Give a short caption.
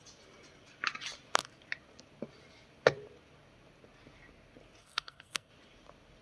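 Scattered sharp clicks and taps of tarot cards being handled and laid down on a wooden table.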